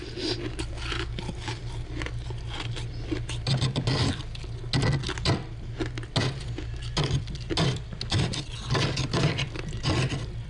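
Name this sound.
frost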